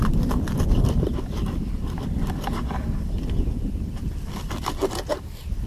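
Knife cutting bunker into bait chunks on a plastic cutting board: a scattering of short scrapes and knocks, several close together about five seconds in, over a steady low rumble.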